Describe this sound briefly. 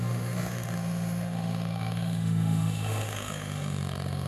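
Diesel tractor engine running hard and revving, its pitch rising and falling as the tractor spins on its rear wheels with the front lifted.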